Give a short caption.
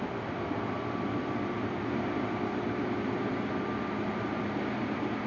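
Running sound inside a JR 205 series electric commuter train's motor car: the steady rumble of wheels on rail under a faint traction-motor whine whose pitch climbs slowly as the train gathers speed.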